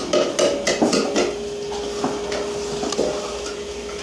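Wooden spoon knocking against a glass measuring bowl while stirring spices into water, about four knocks a second, fading out about one and a half seconds in. A faint steady hum and a few light ticks follow.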